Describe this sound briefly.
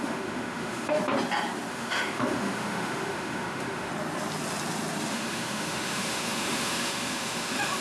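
Frying in a pan.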